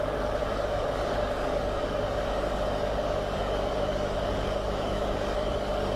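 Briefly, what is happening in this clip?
BMW GS adventure motorcycle cruising at a steady highway speed: engine and wind noise hold one even pitch, with no gear changes or revving.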